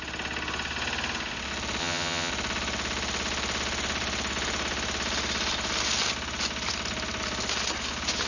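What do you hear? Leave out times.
Rail-maintenance machine's engine running steadily.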